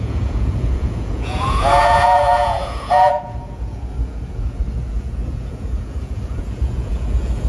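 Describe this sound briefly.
Steam whistle of 1907 Baldwin narrow-gauge locomotive #3.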